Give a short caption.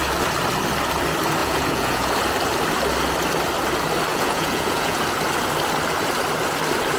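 Shallow forest stream running and trickling over rocks and a stone slab.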